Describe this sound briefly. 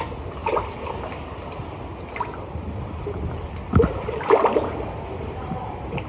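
Liquid clay slip poured from a bucket into plaster moulds, over a steady low hum.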